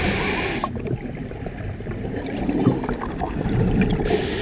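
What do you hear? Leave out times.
Scuba diver breathing through a regulator underwater.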